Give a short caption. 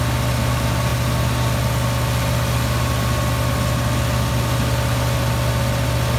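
Massey Ferguson 385's four-cylinder diesel engine running steadily under load, driving a wheat straw chopper through its PTO shaft, with the chopper running alongside.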